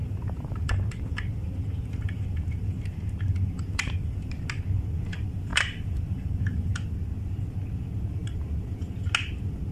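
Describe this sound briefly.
Scattered small clicks and taps of hand-wiring a red plastic fire alarm break-glass call point: a screwdriver working its wire terminals and the wires and housing being handled, over a steady low hum.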